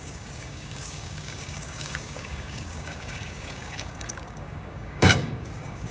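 Warm water being poured onto rice in a bowl to soak it, a steady pouring and trickling. A single sharp knock sounds about four and a half seconds in.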